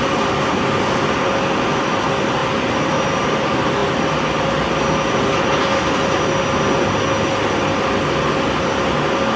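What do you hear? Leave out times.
Steady room noise: an even hiss with a faint constant hum, unchanging throughout.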